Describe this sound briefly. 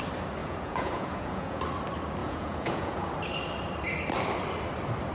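Badminton rackets striking a shuttlecock in a doubles rally.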